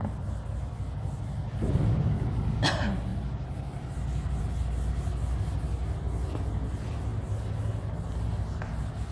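A board duster rubbing back and forth across a chalkboard, wiping off chalk, over a low steady hum. One sharp knock comes about two and a half seconds in.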